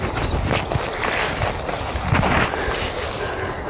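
Footsteps on dry grass and twigs: a few scattered, irregular crunching steps.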